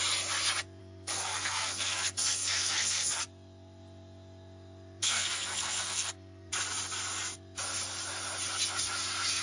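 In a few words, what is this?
air blow gun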